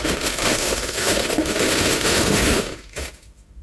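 Clear plastic film wrapping crinkling as it is pulled off a cardboard product box. The crinkling stops about three seconds in.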